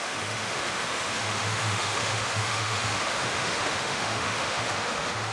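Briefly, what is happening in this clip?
Model trains, including Class 43 HST models, running on the layout's track: a steady whirring hiss of motors and wheels with a low hum, swelling as a train passes close.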